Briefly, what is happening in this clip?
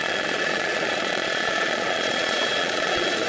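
Eurocopter EC130 EcoStar helicopter's turbine and rotor heard from inside the cabin: a steady rushing noise with a high whine.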